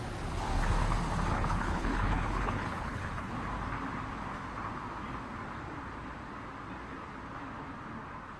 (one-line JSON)
{"title": "Perugia, Italy - italian television from a window", "date": "2014-05-23 12:50:00", "description": "italian television program about historical soccer. birds. traffic. ambience of the street.", "latitude": "43.11", "longitude": "12.39", "altitude": "443", "timezone": "Europe/Rome"}